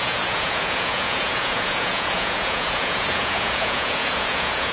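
Steady rain ambience: an even, unbroken hiss with no separate drops or strokes.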